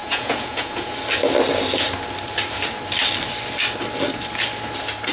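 Black pencil sketching on painted paper: faint, irregular scratching strokes and light taps, a little louder about one and a half seconds in.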